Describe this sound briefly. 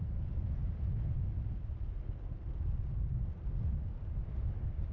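Airflow buffeting the microphone of a camera riding on a model glider in flight: a steady, loud low wind rumble with no clear motor tone.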